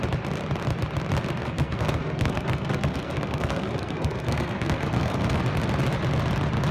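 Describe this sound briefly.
A mascletà.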